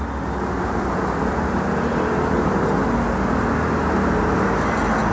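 A steady low rumble of background noise that slowly grows louder, with no distinct clicks or knocks.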